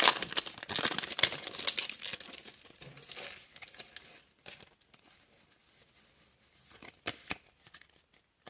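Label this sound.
foil wrapper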